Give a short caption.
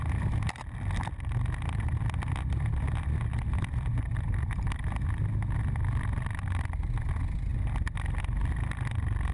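ATV engine running steadily under load while riding a trail, heard up close with a strong low-pitched drone.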